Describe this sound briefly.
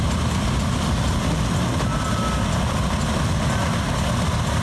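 A B-17 Flying Fortress's four Wright Cyclone radial engines running, a loud, steady, deep rumble.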